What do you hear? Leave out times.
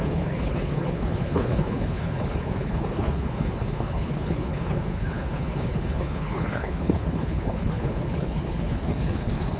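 Steady low drone of the ferry's engines and on-board machinery, unchanging in level throughout.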